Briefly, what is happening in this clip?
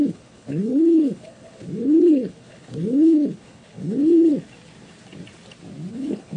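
Pigeon cooing.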